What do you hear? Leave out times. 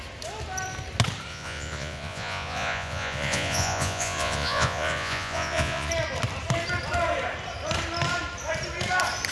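A basketball being dribbled and bouncing on a hardwood gym floor during play, with repeated short knocks, under many voices of players and spectators talking and calling out.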